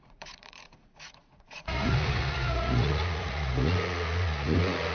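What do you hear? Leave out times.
A ratchet clicks as the bolts of a blow-off valve are tightened.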